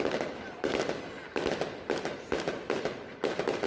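Daytime fireworks going off overhead: a rapid series of loud bangs, about six in four seconds, each echoing and dying away before the next.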